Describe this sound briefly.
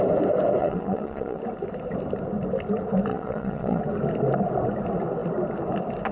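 Underwater ambience.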